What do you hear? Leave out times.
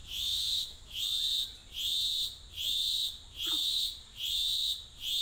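Outdoor nature sound.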